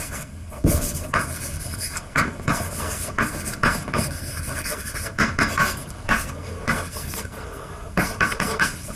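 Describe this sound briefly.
Chalk writing on a chalkboard: a run of short, irregular taps and scrapes as words are written out.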